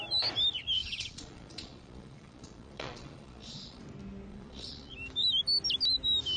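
Small cage finches chirping in two short bursts of quick, bending notes, the second ending in a fast run of repeated notes, with a few sharp clicks between them.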